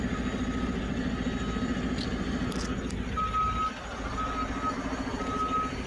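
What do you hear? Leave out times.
Roll-off truck's engine running under load as a roll-off container is pulled up onto its tilted bed.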